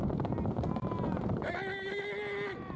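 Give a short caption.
Men at a pigeon race calling the birds in with rapid rolled-tongue 'rrrr' calls.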